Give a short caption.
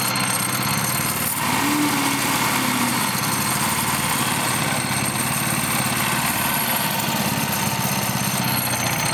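Small gasoline engine running steadily, turning a roller chain drive to a gearbox and propeller shaft.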